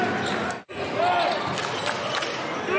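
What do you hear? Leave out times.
Basketball game sound on an indoor hardwood court: a ball bouncing and sneakers squeaking on the floor.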